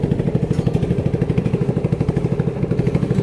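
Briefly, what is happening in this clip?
Small boat's engine running at a steady speed, a loud, even drone with no change in pitch.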